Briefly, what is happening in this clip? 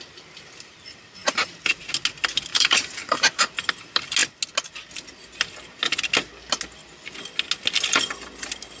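Greater coucal pecking at a snail shell held under its foot, its beak striking the shell and the wooden floor in a run of sharp, irregular clicks and clatters.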